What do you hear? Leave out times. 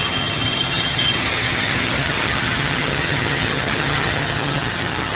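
Motor vehicles driving through a flooded street: a low steady engine hum over a constant wash of tyre and water noise.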